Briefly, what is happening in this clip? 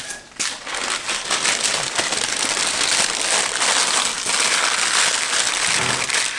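Sheets of baking paper crinkling and rustling as a brisket is wrapped in them.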